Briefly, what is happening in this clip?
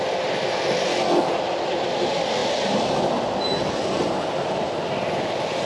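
Steady street traffic noise: motorbikes and a pickup-truck taxi running past, under a constant hiss.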